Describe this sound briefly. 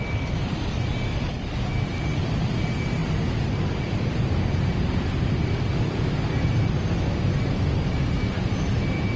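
Steady city street traffic noise.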